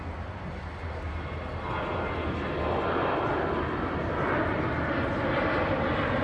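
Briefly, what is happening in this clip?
Freight train rolling by with a steady low rumble.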